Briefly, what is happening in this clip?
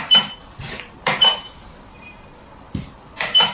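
Xiangqi pieces being set down on the board with sharp clacks, in three quick pairs as three moves are played. Each pair carries a short high beep.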